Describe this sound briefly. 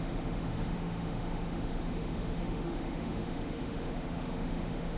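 R46 subway train standing in a station, running with a steady hum and faint whine from its onboard equipment.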